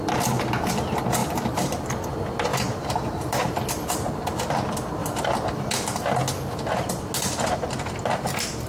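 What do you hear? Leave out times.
Hand tools clicking and knocking against the plastic frunk trim of a Tesla Model Y as fasteners are taken out.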